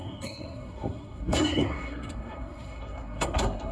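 W-class tram under way with a low rumble. About one and a half seconds in comes a metallic clank that rings briefly with several high tones, and a second knock follows about three and a half seconds in.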